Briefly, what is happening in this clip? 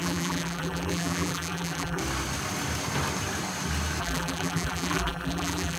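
Steady rush of running water from a handheld shower sprayer splashing into a bathtub and over trombone slide tubes being rinsed.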